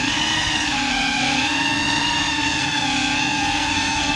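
Small FPV quadcopter's electric motors and propellers whining in flight at a nearly steady pitch, with small shifts in pitch as the throttle changes.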